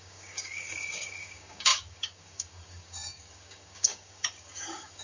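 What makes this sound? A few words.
handling noise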